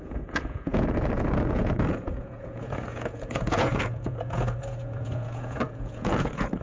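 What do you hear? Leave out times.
Rubbing, scraping and knocking on a small body-worn camera as its lens is covered and moved against clothing, loud at the microphone.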